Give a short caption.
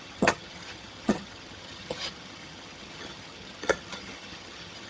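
Broken kiln firebrick pieces clinking and knocking against each other and the table as they are handled and set down by hand.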